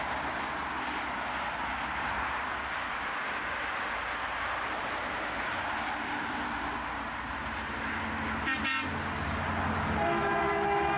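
Steady roar of heavy highway traffic, trucks passing. A brief high toot about eight and a half seconds in, then a truck's air horn sounds for about a second near the end as a deeper engine rumble swells.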